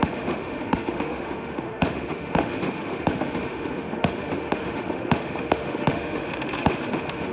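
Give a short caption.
Fireworks display.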